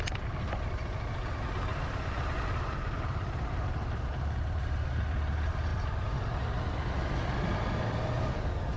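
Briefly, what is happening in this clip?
Motor vehicle running steadily along a road, with a heavy low rumble underneath.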